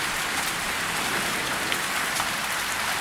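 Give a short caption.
Steady rain falling, with distant thunder rumbling low several times.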